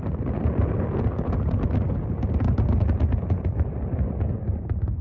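A large fireworks display: a dense, rapid crackle of many bursts over a continuous heavy rumble of explosions, the crackling thinning out near the end.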